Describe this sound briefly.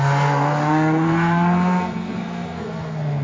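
Classic rally car engines revving hard as the cars pass one after another. The pitch climbs and drops repeatedly with each gear change.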